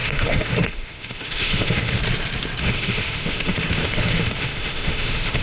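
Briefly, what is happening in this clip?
Mountain bike descending a dirt forest trail at speed: tyres rolling over the trail with wind rumbling on the microphone, and frequent sharp clicks and knocks as the bike rattles over bumps.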